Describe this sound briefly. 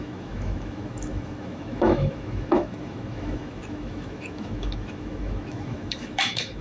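Close-up eating sounds: crisp oven-baked beef bacon being picked by hand from a metal tray and chewed, giving irregular sharp crunches and clicks, some in quick clusters, over a faint steady hum.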